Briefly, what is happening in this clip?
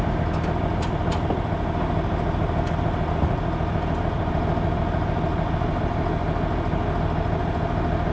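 Engine of farm machinery running steadily.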